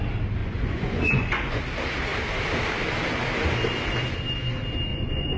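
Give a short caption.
Steady rush of storm wind and heavy sea heard aboard a container ship, over a low hum from the ship.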